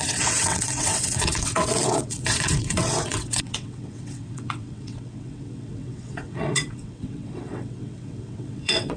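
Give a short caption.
Rice-cake soup with dumplings simmering in a pan.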